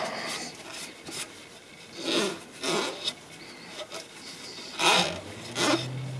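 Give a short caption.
Cloth rag rubbing and scraping in short, irregular strokes along the bare-metal sump mating edge of the engine, wiping off old sealant residue to clean the surface.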